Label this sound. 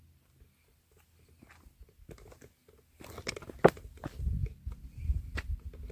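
footsteps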